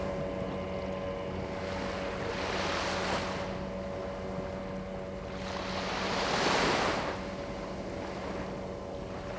隘門沙灘, Huxi Township - In the beach
In the beach, Sound of the waves
Zoom H2n MS +XY